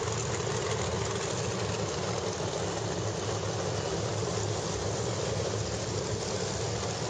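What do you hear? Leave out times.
A pack of winged 305 sprint cars racing on a dirt oval, their small-block V8 engines running hard in a continuous loud drone. The engine pitch rises and falls as cars come past.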